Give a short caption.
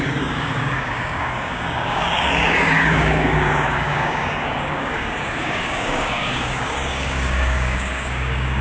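Steady road traffic on a multi-lane road.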